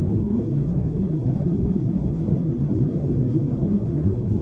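Steady cabin noise inside a Boeing 737-900 climbing after takeoff: the low, even rumble of its CFM56 turbofan engines and the rush of air over the fuselage, heard through the cabin.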